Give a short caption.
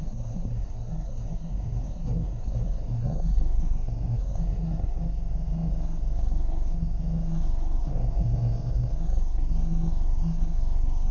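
Car engine idling with a steady low rumble.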